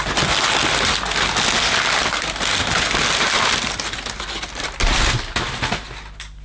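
Crumpled brown kraft packing paper rustling and crackling as it is pulled out of a box, loudest over the first four seconds, then quieter handling of plastic bubble wrap with a soft knock about five seconds in.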